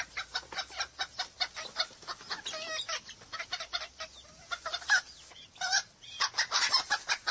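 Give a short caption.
Domestic chickens clucking in rapid runs of notes.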